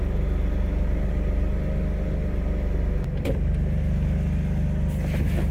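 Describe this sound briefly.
BMW E30's engine idling steadily.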